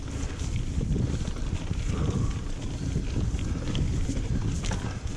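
Single-speed hardtail mountain bike ridden over a dirt singletrack: a steady rumble of tyres on the trail and wind buffeting the handlebar-mounted camera's microphone, with frequent short clicks and rattles from the bike over bumps.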